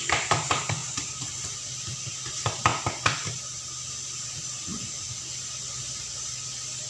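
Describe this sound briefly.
Hands spreading and stretching oiled dough thin on a granite countertop: scattered soft slaps and taps, a few sharper ones, over a steady hiss.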